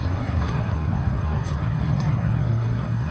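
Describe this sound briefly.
Street traffic: a steady rumble of car engines and tyres on the road.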